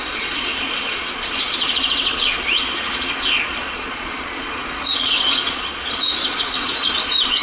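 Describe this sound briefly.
Small songbirds singing in a meadow, several short phrases of quick falling notes and trills with pauses between them, over a faint steady background hiss.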